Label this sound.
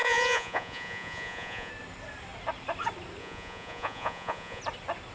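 rooster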